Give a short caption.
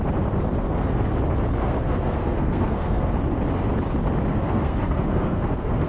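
Steady wind noise rushing over the microphone, mixed with the road noise of a car driving at speed.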